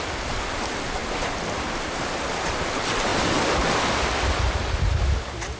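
Wind-ruffled lake water washing and lapping, with wind rumbling on the microphone; the gusts swell about halfway through and die down near the end.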